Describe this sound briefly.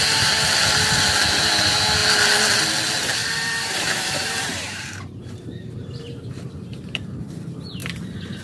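Worx WG368E 40V cordless electric chainsaw running with a high whine as it cuts into branches.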